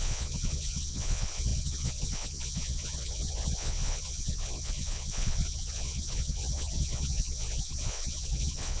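Steady electrical hum and hiss picked up by a sewer inspection camera's recording system, with a constant low hum and faint high whines and no distinct events.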